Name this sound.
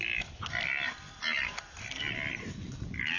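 animal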